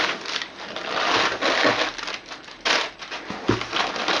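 Bubble wrap crinkling and rustling in irregular bursts as hands push and shift it around a boxed game in a cardboard shipping box, with one dull knock a little over halfway through.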